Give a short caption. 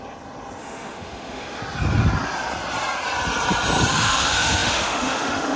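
Tomahawk F-86 Sabre model jet's turbine engine in a flyby.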